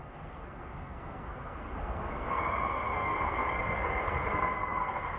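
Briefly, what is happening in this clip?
Jet engines of a landing twin-jet airliner, a continuous roar as it flies in and rolls out.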